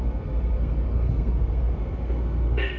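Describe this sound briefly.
Washington Metro railcar running between stations, heard from inside the car: a steady low rumble of wheels on rail, with faint whining tones that slowly shift in pitch.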